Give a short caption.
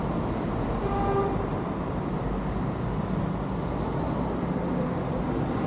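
City street traffic: cars driving past on the road below.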